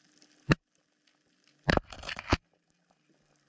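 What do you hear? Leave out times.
Underwater sound at the reef floor picked up by a submerged camera: a constant fine crackling with a low hum that wavers in pitch, broken by several loud knocks.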